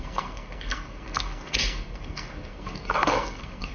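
A large dog eating from a stainless-steel bowl: faint, irregular chewing, crunching and clicking, loudest a little past three seconds in.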